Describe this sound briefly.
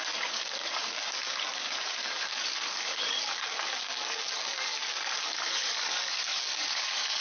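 Chopped onions sizzling in hot oil over a cumin, curry-leaf and green-chilli tempering, stirred now and then with a spatula.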